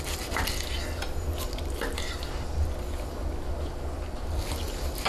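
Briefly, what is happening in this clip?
A knife slicing through a grilled steak on a wooden cutting board.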